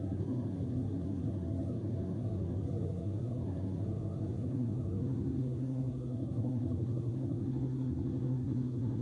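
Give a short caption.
Kenne Bell-supercharged Ford Mustang SVT Cobra's 4.6-litre DOHC V8 idling steadily through its exhaust just after a cold start. The idle sounds like an engine with an aggressive camshaft, though it has no aftermarket cam.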